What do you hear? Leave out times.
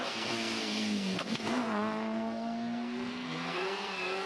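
Rally cars at full throttle on a tarmac stage, one after another, engines revving hard with the pitch climbing and dropping back at each gear change and lift off the throttle.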